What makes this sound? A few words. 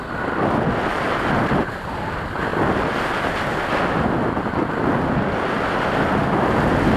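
wind noise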